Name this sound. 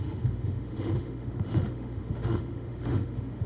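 kitchen noise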